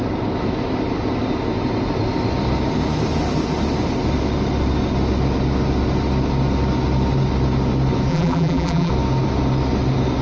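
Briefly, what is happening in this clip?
Diesel multiple-unit trains moving through a station.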